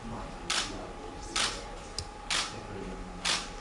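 Camera shutter clicking four times, about once a second, as photos are taken.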